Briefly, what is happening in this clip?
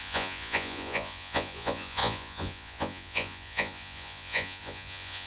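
Food frying in a pan with a steady sizzle while it is stirred, broken by irregular sharp clicks and taps.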